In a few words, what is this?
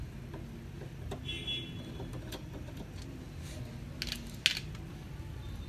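screwdriver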